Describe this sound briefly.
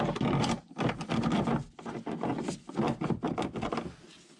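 Irregular knocks, clicks and scraping from handling an air filter and the plastic engine airbox of a 987 Porsche Cayman.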